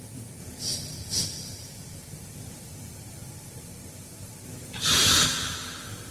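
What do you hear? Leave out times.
Pause in a qori's Quran recitation, his breathing picked up by the microphone.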